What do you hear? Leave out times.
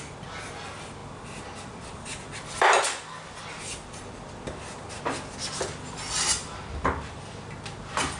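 Kitchen knife and utensils knocking and clinking on a cutting board.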